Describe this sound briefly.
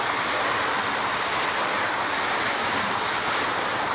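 ICE 4 high-speed electric train passing close by at speed.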